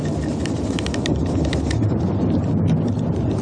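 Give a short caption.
A wooden fire drill spun between the hands to light tinder, giving light scattered clicks and scrapes, over a steady low rumble like wind.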